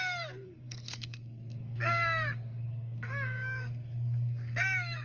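Crow cawing four times, each caw drawn out for about half a second and arching up then down in pitch, roughly a second and a half apart, over a steady low hum.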